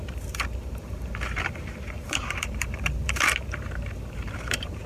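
Toy packaging being peeled and torn open, crinkling, then magnetic fidget rings handled and clicking against each other in short sharp clicks; the loudest rustle comes about three and a half seconds in. A low car-cabin rumble runs underneath.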